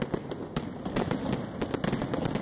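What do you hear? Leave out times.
Fireworks display.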